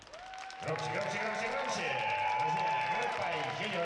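A brief lull, then a man announcing over the public-address system with long drawn-out words, over audience applause.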